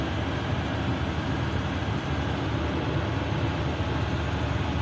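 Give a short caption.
Vacuum truck's engine running steadily with a low cab rumble as the truck drives slowly over a dirt track, heard from inside the cab.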